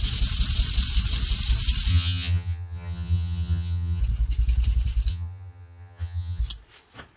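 Steel knife blade being stroked back and forth on a wet whetstone, a gritty scraping: one run of about three seconds on a 1000-grit stone, then after a short break a run of about two and a half seconds on a Shapton Kuromaku 5000-grit stone, then a few short strokes.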